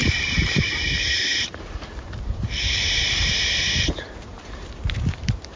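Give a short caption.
Footsteps crunching and rustling over stony, scrubby ground.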